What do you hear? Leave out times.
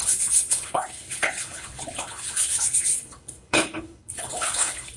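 Hands being washed with soap and water in a small sink: wet rubbing and splashing, coming in uneven waves, with small clicks and knocks against the basin.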